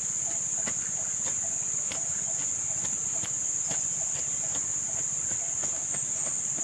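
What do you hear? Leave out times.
Steady high-pitched insect drone.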